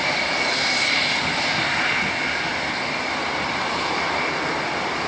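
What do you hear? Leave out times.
Jet engines of a Vueling Airbus A320-family airliner running at taxi power.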